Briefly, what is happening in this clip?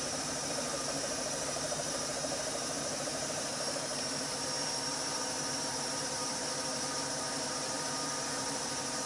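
Siemens 6127 front-loading washing machine spinning at high speed on the easy-care programme: motor and drum give a steady whine. The machine shakes somewhat because it has not regained its stability since it was moved and re-levelled.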